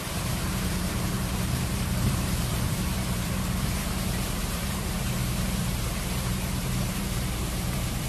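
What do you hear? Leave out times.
Fire boat's engine running with a steady low hum.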